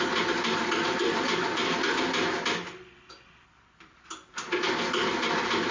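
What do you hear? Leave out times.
Famag Grilletta IM 5-S spiral dough mixer running with a steady high whine and dense fast ticking, started and stopped in three runs.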